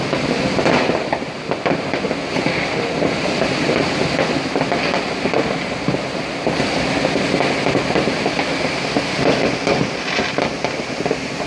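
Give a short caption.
New Year's Eve fireworks and firecrackers going off across a city: a continual, irregular scatter of sharp bangs and pops over a steady hiss.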